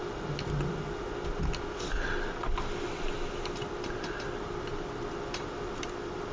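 Soft scattered clicks and ticks of tweezers and a soldering iron tip against a circuit board while a small surface-mount part is desoldered, with a few louder taps about two seconds in, over a faint steady hum.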